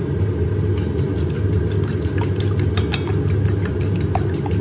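Fork beating eggs in a ceramic bowl: rapid clicking of the metal tines against the bowl, starting about a second in. A steady low rumble runs underneath and is the loudest thing.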